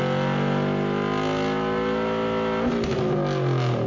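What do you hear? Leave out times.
Turbocharged 2.5-litre flat-four of a 2017 Subaru WRX STI, running through a catless downpipe and a muffler-delete catback, making a full-throttle pull on a hub dyno.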